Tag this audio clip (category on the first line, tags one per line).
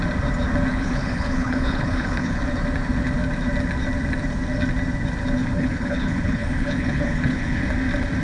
Soundscapes > Nature
weather-data
Dendrophone
natural-soundscape
data-to-sound
sound-installation
soundscape
artistic-intervention
raspberry-pi
field-recording
modified-soundscape
nature
alice-holt-forest
phenological-recording